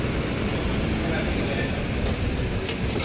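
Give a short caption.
Steady low background hum of machinery, with faint voices far off.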